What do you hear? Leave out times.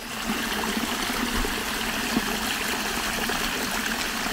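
Small garden stream trickling steadily down its channel.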